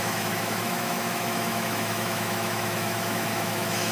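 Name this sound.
car engine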